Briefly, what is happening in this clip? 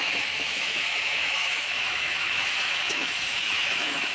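Vegetables sizzling in hot oil in a kadai as they are stirred, with a few short clinks against the pan.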